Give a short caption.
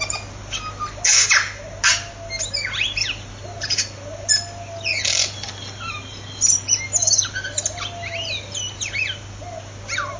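Tui singing: a long string of short, sharp notes, clicks and whistles in scattered phrases with pauses between them.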